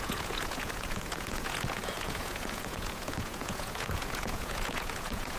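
Light drizzle pattering on the fabric canopy of a fishing brolly overhead, as scattered, irregular drop ticks over a faint hiss.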